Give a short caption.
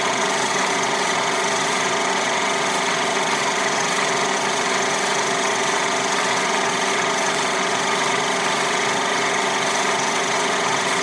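Film projector running: a steady mechanical whir with a regular low pulsing clatter, unchanged throughout.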